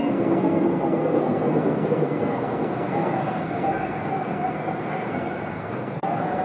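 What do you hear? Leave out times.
Lille tram, a Breda VLC light-rail car, running through an underground tunnel and station.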